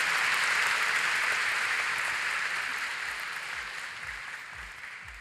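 Audience applauding at the end of a talk: the clapping starts full, holds for a few seconds, then slowly dies away.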